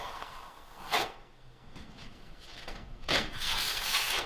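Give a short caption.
A steel plastering trowel scraping wet levelling mortar on a wall.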